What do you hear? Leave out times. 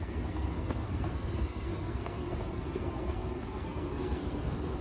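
NSW TrainLink XPT diesel passenger train running past: a steady low diesel rumble under the rolling of its carriages' wheels on the rails.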